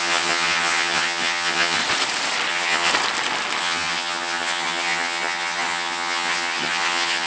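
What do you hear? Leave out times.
Spicy gochujang sauce boiling hard in a stainless-steel frying pan, a steady crackling and bubbling.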